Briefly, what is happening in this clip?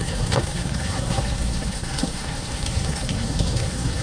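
Cleaver chopping red onions on a wooden cutting board.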